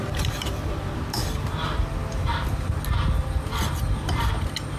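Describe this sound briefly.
Steel cleaver chopping raw beef on a wooden chopping block: irregular knocks of the blade on the wood, with some strokes sharper than others. A steady low rumble runs underneath.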